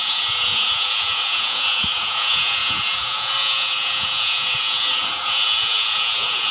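Steady hissing machine noise with a faint low hum, dipping briefly about five seconds in.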